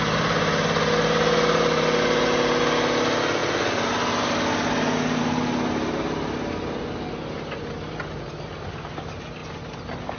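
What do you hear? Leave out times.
John Deere 9620RX track tractor's six-cylinder diesel engine running steadily under load while pulling a moldboard plow through sod.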